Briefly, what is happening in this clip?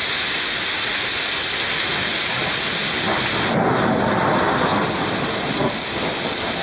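Steady rain falling through a thunderstorm.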